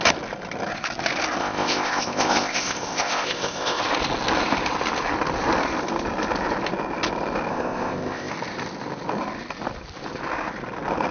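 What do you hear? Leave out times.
Skateboard wheels rolling over rough asphalt.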